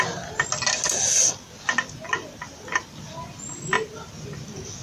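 Light metallic clicks and ticks at an irregular pace, thickest in the first half, from a hex key turning a bolt in a scooter's handlebar clamp.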